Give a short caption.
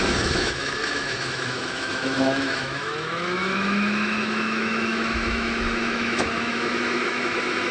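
Centrifugal juicer's electric motor whirring as cucumbers are pushed down its feed chute.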